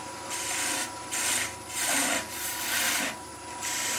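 Heel of a skew chisel pushed into a small spindle of wood turning on a slow-running lathe, in four short rasping cuts about half a second each. Each stroke pushes the wood fibres back into a little burr.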